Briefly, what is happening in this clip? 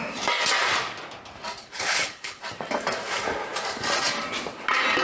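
Lengths of steel pipe and square tubing clanking and ringing as they are handled and laid on a workbench.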